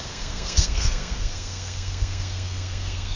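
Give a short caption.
Outdoor ambience.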